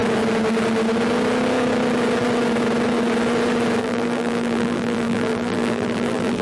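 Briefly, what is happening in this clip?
Quadcopter drone's electric motors and propellers humming steadily in flight, picked up by a phone strapped to the drone itself, with a loud even whirr that wavers slightly in pitch.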